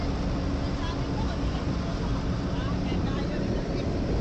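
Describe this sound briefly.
Engine and road noise inside a moving passenger vehicle's cabin: a steady, loud drone whose low engine note shifts now and then as the vehicle changes speed, with people talking over it.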